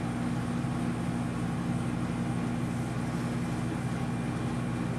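A steady low mechanical hum, even throughout, with no distinct events.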